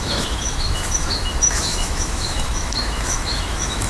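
Small birds chirping in short, high, scattered notes, over a steady low outdoor rumble. A single sharp click about three seconds in.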